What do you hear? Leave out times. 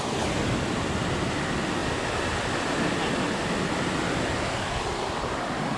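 Whitewater river rushing steadily over rocks and boulders.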